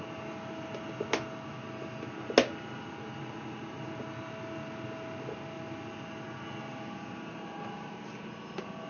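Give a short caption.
Lid of a plastic food container pressed on and its clip latches snapped shut: a few sharp plastic clicks.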